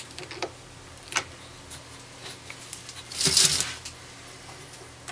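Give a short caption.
Small steel parts handled by hand on a lathe setup.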